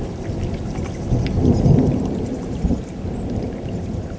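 Rain falling, with a rolling rumble of thunder that builds to its loudest about two seconds in and dies away soon after three seconds.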